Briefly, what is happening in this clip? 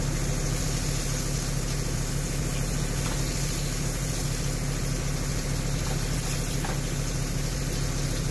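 Tenderloin steak grilling in the pan: an even, steady hiss over a low hum.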